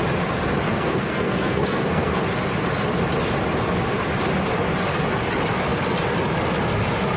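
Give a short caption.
Barge-load of river cobblestones flowing out of the hold, stones sliding and tumbling down the sloped deck into the unloading opening: a continuous, dense clattering rumble of rock on rock and steel, steady throughout.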